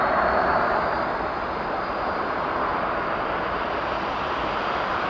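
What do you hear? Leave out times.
Boeing 737's CFM56 turbofan engines running at low taxi thrust.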